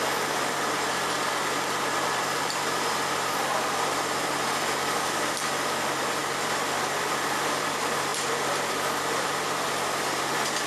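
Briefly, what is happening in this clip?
Vial washing and drying line running: a steady machine whir from the tunnel drying oven and its mesh-belt conveyor, with a thin steady whine and a few faint ticks.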